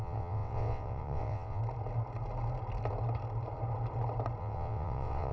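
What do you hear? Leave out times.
Steady rumble of a bicycle rolling along a paved path, its ride noise carried up through a handlebar-mounted GoPro Hero 4 action camera.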